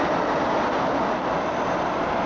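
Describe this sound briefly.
A TX-1000 series electric train pulls out of an underground station. Its inverter-driven traction motors whine in several tones that climb steadily in pitch as it accelerates.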